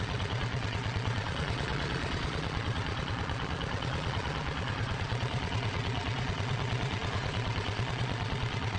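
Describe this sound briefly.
A boat engine running steadily at a constant low speed, with a fast, even beat.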